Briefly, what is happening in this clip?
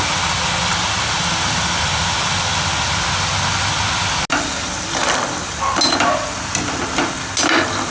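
Gram-flour-coated masala peanuts deep-frying in hot oil.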